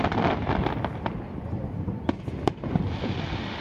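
Fireworks display: a continuous rumble of overlapping shell bursts, with a few sharper bangs standing out.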